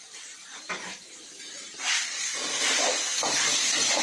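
Stir-fry sizzling in a wok on a gas burner, louder from about halfway through, with a metal spatula stirring and knocking against the pan, one sharp knock near the end.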